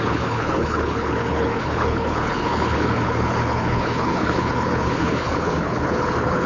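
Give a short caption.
Motor boat's engine running steadily, a low drone.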